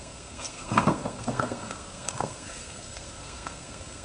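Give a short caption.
Handling noises of a smartphone and its USB cable on a wooden tabletop.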